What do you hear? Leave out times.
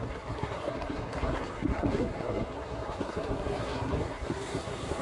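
Blackpool Balloon double-deck electric tram running slowly past at close range.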